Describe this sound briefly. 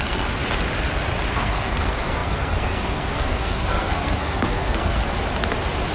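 Steady rain falling on a wet city street, with a low rumble underneath.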